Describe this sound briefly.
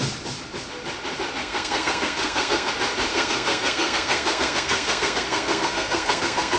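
Steam locomotive 423.0145, a ČSD class 423.0, working a freight train.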